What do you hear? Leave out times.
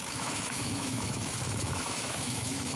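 Mountain bike riding fast down a dry dirt singletrack: knobby tyres rolling over loose dirt and dry leaves.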